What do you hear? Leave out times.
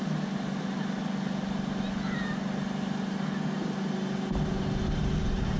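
Street traffic on a seafront road.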